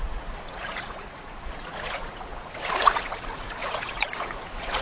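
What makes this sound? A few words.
water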